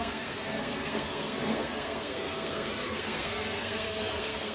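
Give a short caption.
Wertheim 7 Series canister vacuum cleaner running. It is first drawn over sofa upholstery with a hose tool, with a faint steady whine.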